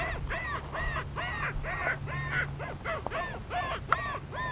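A long, unbroken series of short cawing calls, about three a second, evenly spaced and alike in shape, over a low rumble.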